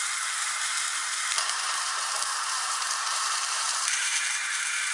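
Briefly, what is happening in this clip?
Stick (arc) welding.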